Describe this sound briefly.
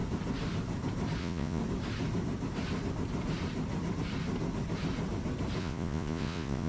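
Steam rack-railway train running steadily along the track.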